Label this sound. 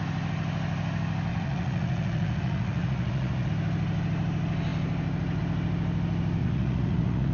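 car engine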